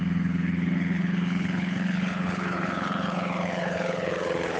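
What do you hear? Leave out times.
Single-engine light aircraft's piston engine and propeller during low passes.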